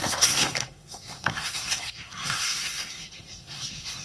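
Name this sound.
paper page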